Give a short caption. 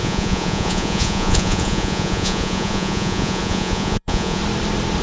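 A steady low mechanical hum.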